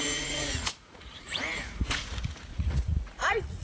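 Electric motor and propeller of a Durafly Brewster Buffalo RC plane whining at high throttle just after a hand launch: a steady high-pitched hum that cuts off abruptly about a second in. After that come quieter low rumbling and a few short rising-and-falling tones.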